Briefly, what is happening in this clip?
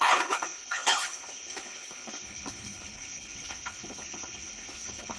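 Metal canteen and canteen cup clunking as they are set down on an aluminium camp table and stove stand.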